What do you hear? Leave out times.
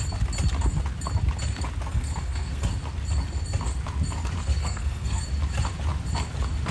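Carriage horse's hooves clip-clopping steadily on the road, over a steady low rumble.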